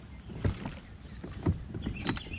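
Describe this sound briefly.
Irregular knocks and bumps on a fishing kayak's hull, about five sharp ones, as things move about in the boat.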